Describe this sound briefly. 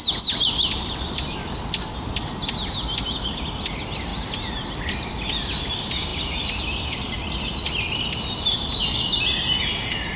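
Songbirds singing.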